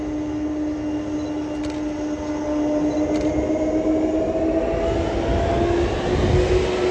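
Boeing 747-400F cargo jet's four engines running with a steady whine that begins to climb in pitch and grow louder about halfway through, as thrust is brought up for the takeoff roll.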